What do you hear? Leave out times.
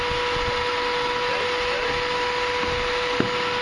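Vacuum cleaner motor running, a steady whine over rushing air as it sucks through the pipes of a homemade vacuum railway.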